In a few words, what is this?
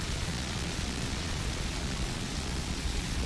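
spillway water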